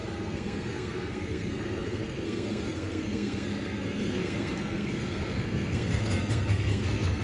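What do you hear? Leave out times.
A long freight train of covered bogie wagons rolling past close by.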